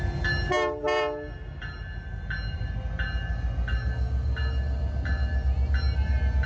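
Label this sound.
locomotive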